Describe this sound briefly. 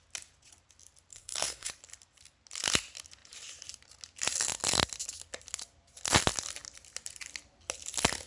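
Basketball card packs' wrappers being torn open and crinkled by hand: a string of irregular rips and crinkles, several of them loud.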